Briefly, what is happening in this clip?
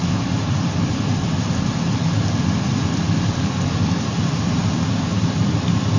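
Thin-sliced beef sizzling steadily as it fries in a pan.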